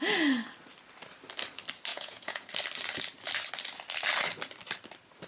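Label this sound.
foil wrapper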